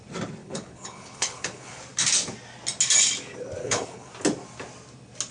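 Pliers and metal drain parts clinking and knocking in a bathroom sink during work on the pop-up drain: a string of sharp clicks with two short scraping hisses about one and a half and two and a half seconds in.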